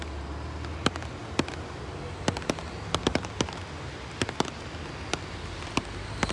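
Firecrackers going off in sharp, irregular cracks, two or three a second, over a low steady rumble.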